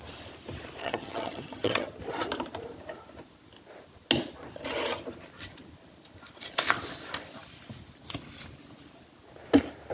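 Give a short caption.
Plastic LEGO bricks being handled and pressed together on a tabletop: irregular clicks and light rattles, with rubbing and shuffling of loose pieces.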